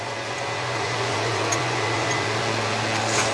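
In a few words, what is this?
blower fan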